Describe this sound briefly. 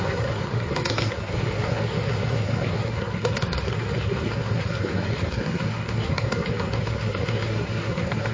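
Mitsubishi L3E three-cylinder diesel engine running steadily at idle.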